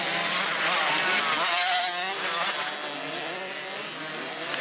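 Several small youth motocross bikes racing past, their engines revving, with the pitch rising and falling as riders open and close the throttle. The engine noise eases off around three to four seconds in, then builds again as the next bikes come up.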